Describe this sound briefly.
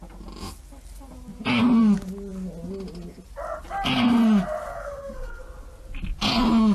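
Doe goat in labor calling out while pushing during kidding.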